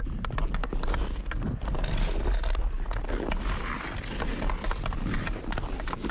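Hockey skates striding and carving across pond ice while a hockey stick handles the puck: many quick clicks and scrapes over a steady low rumble of wind on the microphone.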